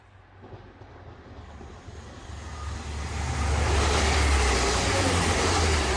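TransPennine Express Class 185 diesel multiple unit approaching and running past at speed: a building rush of wheels on rail with a deep engine rumble, loudest about four seconds in and starting to ease near the end.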